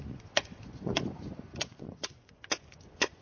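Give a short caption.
Side axe chopping down the side of a seasoned birch log, trimming wood away to shape a mallet handle.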